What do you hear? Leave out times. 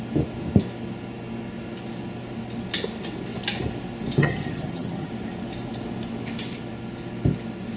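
Embroidery needle punching through fabric stretched taut in a hoop and white floss drawn through it during satin stitching: scattered sharp clicks and scratchy rustles over a steady low hum.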